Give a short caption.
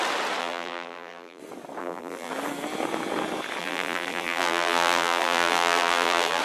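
Wind buffeting a phone's microphone on a moving motorbike: a loud, crackling rush of noise that dips briefly a few times.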